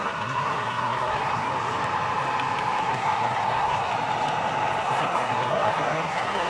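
OO gauge model diesel locomotive hauling a container train past, with a steady diesel engine sound that is typical of an onboard DCC sound decoder.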